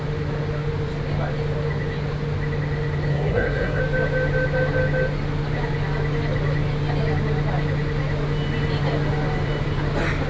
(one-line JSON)
{"title": "Taipei Metro Brown Line", "date": "2013-07-09 16:18:00", "description": "from Songshan Airport Station to Xihu Station, Sony PCM D50 + Soundman OKM II", "latitude": "25.07", "longitude": "121.55", "altitude": "2", "timezone": "Asia/Taipei"}